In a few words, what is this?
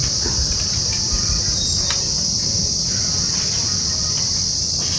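insects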